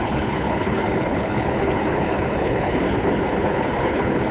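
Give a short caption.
Portable hot-mix asphalt drum plant running, with its engine and lit drum burner making a steady, even mechanical noise.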